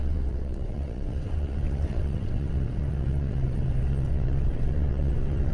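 Steady engine hum and road noise of a car driving, heard from inside the cabin. A low, even drone holds from about half a second in.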